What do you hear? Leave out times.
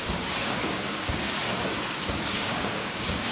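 High-speed wire mesh welding machine running in production: a steady, dense clatter of rapid mechanical strokes over a constant noise, with one sharper knock late on.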